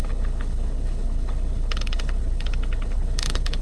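Rapid runs of small clicks from scrolling the Volvo V40's infotainment letter wheel with the centre-console control knob, one click per letter step. There are a few clicks near the start, a quicker run about two seconds in and another near the end.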